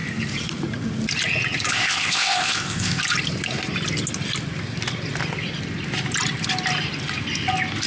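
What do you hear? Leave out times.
A hand working among lemongrass, chilies and lime in wet contents at the bottom of an earthenware pot, making irregular bursts of splashing and dripping sounds.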